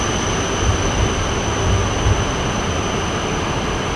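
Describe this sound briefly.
E5 series Shinkansen train moving slowly along the platform.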